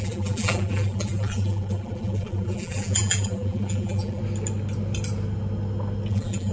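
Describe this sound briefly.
A metal fork clinking and scraping against a ceramic bowl in scattered sharp clicks.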